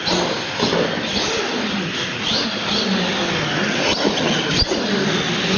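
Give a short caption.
R/C monster trucks' electric motors and gearboxes whining, rising and falling in pitch as they throttle up and down, with tyres rushing on the concrete floor.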